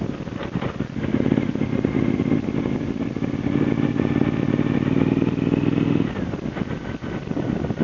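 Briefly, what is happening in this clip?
Triumph America motorcycle's parallel-twin engine running on the move.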